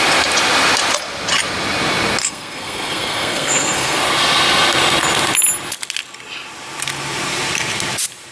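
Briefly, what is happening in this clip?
Metal clinks and knocks from handling a freshly removed electric-bike rear wheel and its axle parts, over steady workshop background noise that breaks off abruptly several times.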